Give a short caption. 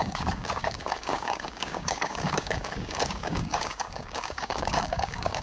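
Horses' hooves walking on a gravel track, a busy run of clip-clopping steps.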